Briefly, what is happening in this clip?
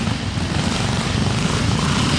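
Triumph twin-cylinder trials motorcycle engine running steadily as the bike is ridden up a rocky stream bed, with the rush and splash of the stream water.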